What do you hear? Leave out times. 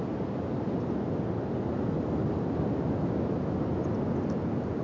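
Pacific Ocean surf breaking on a sandy beach.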